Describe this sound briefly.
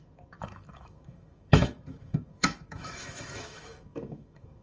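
Scattered taps, clicks and rustles of tea-making handling: loose-leaf tea tipped from a metal tin into a plastic tea infuser, with the tin and lid knocking.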